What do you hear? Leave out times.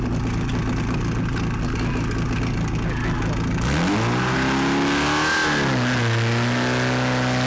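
Portable fire pump's engine running at low revs.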